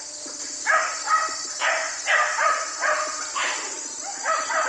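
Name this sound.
dog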